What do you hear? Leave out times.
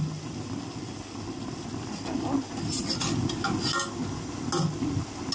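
A spatula stirring chunks of fried vegetables through a sauce in a metal cooking pot. Irregular sharp clicks and scrapes where the spatula knocks the pot's side sound over a steady low background.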